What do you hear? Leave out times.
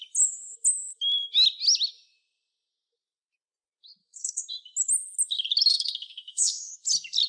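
European robin singing.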